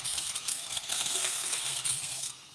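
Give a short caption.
Handheld angle grinder with an abrasive disc grinding rusted sheet steel on a car's rocker panel: a harsh, hissing metal-on-abrasive noise.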